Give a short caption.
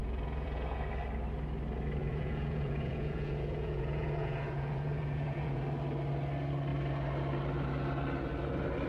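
Low engine rumble with a steady hum underneath.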